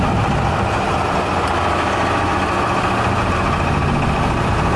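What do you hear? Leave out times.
Engine running steadily at an even, low pitch.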